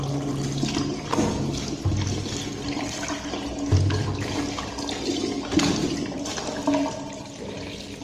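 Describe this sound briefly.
Tap water running onto a sneaker in a sink as a hand turns and rubs it to rinse out soap water, with a few short knocks as the shoe is handled.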